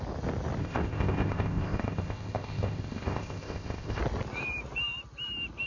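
Wind buffeting the microphone over the rumble of a motorcycle ride. The noise drops about four and a half seconds in, and four short high whistling notes follow.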